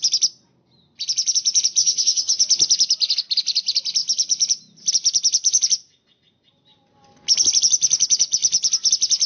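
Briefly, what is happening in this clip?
Orange-bellied leafbird (cucak cungkok) singing vigorously in harsh, rough phrases.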